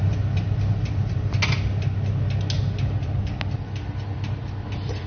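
Low steady hum of an electric fan oven running with its door open, with scattered light ticks and clicks.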